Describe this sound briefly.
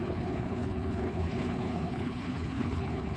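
Steady road and engine noise inside a moving car, with a faint steady whine over the rumble.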